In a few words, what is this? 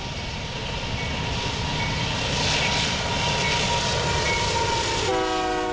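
train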